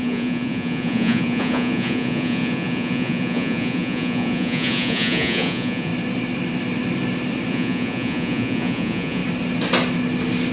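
Steady hum, with a short hiss about four and a half seconds in and a light knock near the end.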